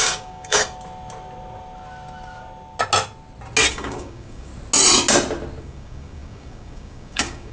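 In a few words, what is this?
spatula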